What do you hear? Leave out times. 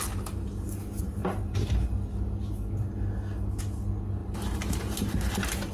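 A metal knife scraping and clicking against a metal baking tray as apple pie is cut and a slice lifted out.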